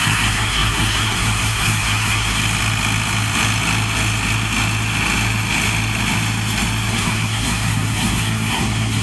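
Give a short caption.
International 1256 tractor's diesel engine running steadily under load as it drives past pulling a New Holland 790 forage chopper cutting hay, with a constant low hum and the chopper's machine noise.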